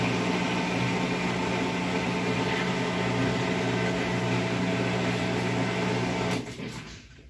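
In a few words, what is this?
washing machine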